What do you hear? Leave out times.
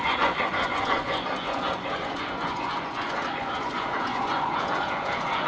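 Tinplate toy trains running on three-rail metal track: a steady metallic rumble and rattle, dense with rapid clicking of wheels over the rail joints.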